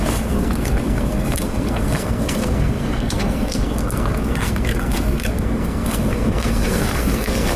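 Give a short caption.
Close-miked chewing of a mouthful of sushi burrito, with many small irregular wet mouth clicks and smacks.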